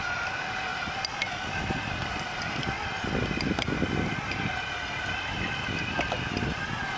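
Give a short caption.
Mini-Andros tracked robot's electric drive whining steadily as it drives along.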